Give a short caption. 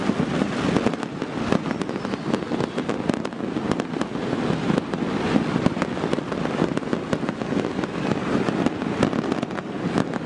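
Many fireworks and firecrackers going off at once: a dense, continuous stream of cracks and bangs.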